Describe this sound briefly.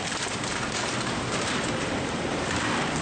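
Steady rushing splash of aerated water bubbling in live-fish tanks.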